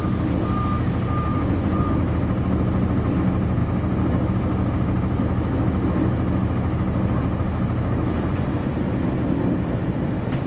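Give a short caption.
Cummins ISC inline-six diesel of a 1999 NovaBus RTS transit bus running steadily, heard from on board.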